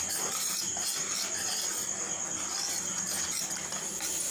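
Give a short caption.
Wire whisk beating pancake batter in a stainless steel bowl: continuous stirring and rubbing with many small clicks of the wires against the metal, as the flour and milk are mixed into a smooth batter.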